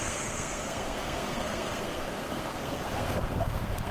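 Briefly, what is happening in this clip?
A steady rush of flowing stream water.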